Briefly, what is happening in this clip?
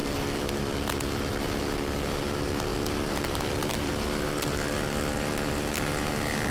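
BMW G310GS single-cylinder motorcycle engine running at a steady cruising speed.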